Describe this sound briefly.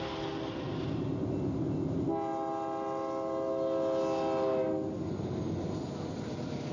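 BNSF freight locomotive's multi-note air horn sounding a series of long and short blasts as the train approaches. Under the horn.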